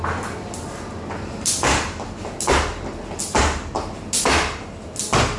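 Jump rope skipping on a tiled floor: the rope slaps the tiles and shoes land in paired knocks, about one jump a second, starting a little under one and a half seconds in.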